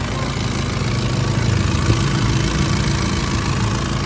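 Nissan Patrol's newly fitted ZD32 diesel engine running steadily, swelling slightly around the middle, with a single sharp click about two seconds in.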